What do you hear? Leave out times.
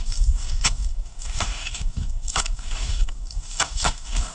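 A series of about five sharp, short knocks at uneven intervals, the last two close together, over a steady low rumble.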